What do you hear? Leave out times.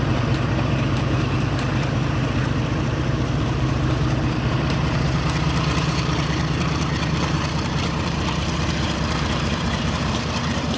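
GE WDG4G diesel-electric freight locomotive passing close by under power, its engine a loud, steady low drone.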